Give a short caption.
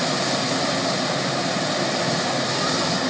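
Eurocopter EC135 police helicopter running on the ground before lift-off: steady turbine whine and main-rotor and Fenestron noise at a constant level.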